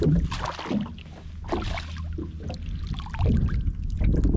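Water splashing and trickling beside a boat while a freshly caught trout is handled, with scattered small knocks. There is a sharp knock just after the start, and a low rumble swells near the end.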